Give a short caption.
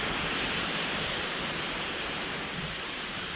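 Sea surf washing on the shore, with wind on the microphone; the wash swells and eases off a couple of times.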